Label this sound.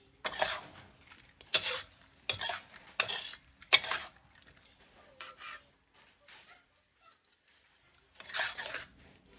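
spatula on wok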